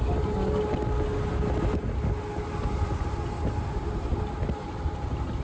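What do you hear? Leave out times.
Semi-truck running at highway speed, heard from the cab with the window open: a steady heavy engine drone with road and wind rush.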